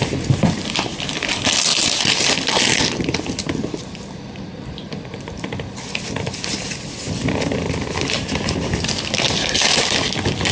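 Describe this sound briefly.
A poodle tearing and crumpling shiny gold gift-wrapping paper with its mouth: irregular bursts of rustling and ripping paper.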